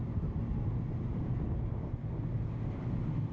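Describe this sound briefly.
A passenger ferry's engine running steadily under way as a loud, even low rumble, with the rush of the churning wake water behind the stern.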